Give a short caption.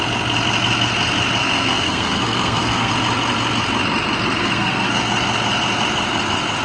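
The 6.0-litre VT365 turbo-diesel V8 of a 2008 International MXT idling steadily.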